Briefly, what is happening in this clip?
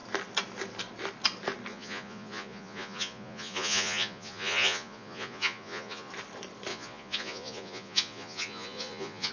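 Crisp crunching and crackling from grilled corn on the cob in its husk: a run of sharp clicks and short crunches.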